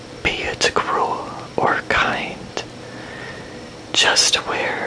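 Close-miked whispering of a poem read aloud, with small sharp clicks between the words and a short pause in the middle.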